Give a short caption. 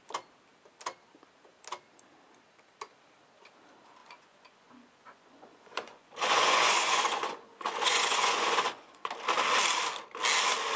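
Domestic flatbed knitting machine during shoulder shaping.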